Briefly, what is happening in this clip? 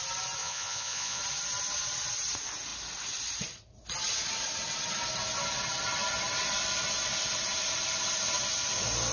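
Arc welding on a thick steel pipe: the welder's steady hum with the arc crackling.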